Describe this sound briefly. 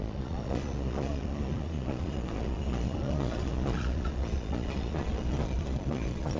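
Passenger train's wheels clattering over rail joints and switches in irregular sharp knocks, over a steady low rumble of the moving coaches.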